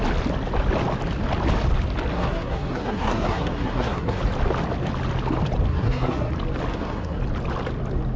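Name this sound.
wind and water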